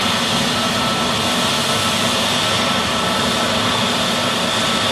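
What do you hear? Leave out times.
Turbofan engines of a twin-engine jet airliner running at taxi power, a steady rushing whine with a high tone.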